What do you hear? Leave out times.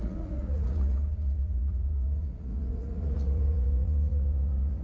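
City bus engine and drivetrain heard from the driver's cab while the bus picks up speed: a heavy low rumble under a whine that rises in pitch.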